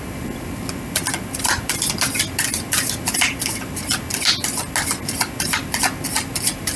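A deck of tarot cards being shuffled by hand: a quick, steady run of crisp card flicks and slaps, several a second, starting about half a second in.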